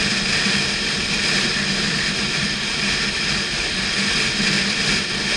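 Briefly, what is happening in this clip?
BMW F 650 GS motorcycle engine running at a steady, even speed while riding on a dirt road, with a constant rush of road and wind noise underneath.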